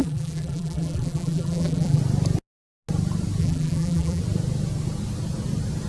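A steady low rumble, like a motor vehicle's engine running nearby. The sound cuts out completely for about half a second, a little after the middle.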